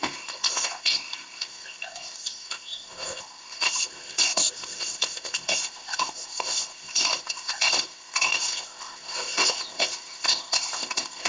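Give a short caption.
Cutlery clicking and scraping on a plate in quick, irregular strokes while someone eats fried noodles.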